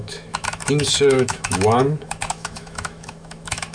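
Computer keyboard typing: a quick run of key clicks.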